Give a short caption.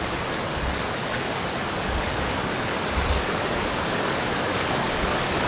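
Water rushing over a small rocky waterfall and river cascade.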